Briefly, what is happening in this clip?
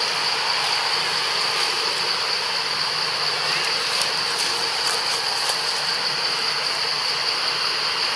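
Forest insects droning: one steady, high-pitched buzz that never breaks, over a soft background hiss.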